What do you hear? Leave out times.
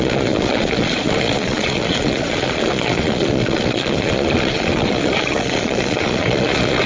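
Mountain bike rolling along a dirt singletrack: a steady rush of tyre and trail noise with scattered sharp clicks and knocks as the bike jolts over bumps.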